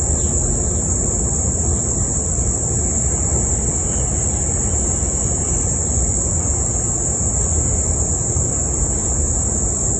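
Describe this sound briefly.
Steady high-pitched chorus of insects, unbroken, over a constant low rumble of background noise.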